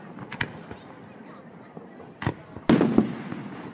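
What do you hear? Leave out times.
Aerial firework shells bursting: two sharper, smaller cracks.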